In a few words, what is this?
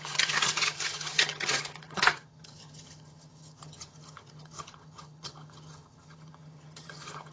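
food packaging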